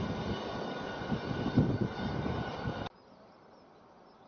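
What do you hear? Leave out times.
Container wagons of a freight train rolling past at close range.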